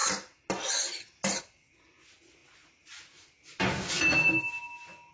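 A metal utensil scraping mashed roasted eggplant off a plate into a bowl, about five quick scrapes. About three and a half seconds in comes a loud clatter of kitchenware being set down, ringing on thinly for about two seconds.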